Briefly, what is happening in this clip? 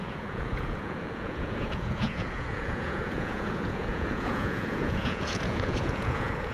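River rapids rushing loudly and steadily around a small kayak, with splashes from the paddle strokes and wind buffeting the microphone.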